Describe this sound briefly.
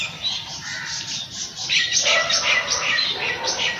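Birds chirping and calling: scattered short chirps, some quick rising notes.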